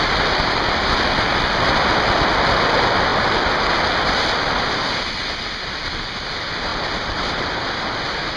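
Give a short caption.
Zipline ride.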